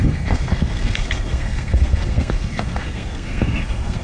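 Cargo bicycle rolling along a gravel road: tyres crunching, with irregular clicks and rattles over a steady low rumble.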